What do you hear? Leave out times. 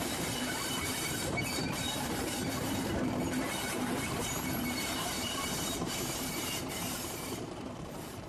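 Class 37 diesel locomotive's English Electric V12 engine working as it pulls a train of coaches past, with high wheel squeal from the coach wheels on the curve and their wheels running over the track.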